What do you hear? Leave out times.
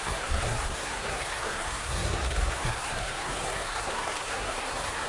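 Forest stream flowing: a steady rush of running water.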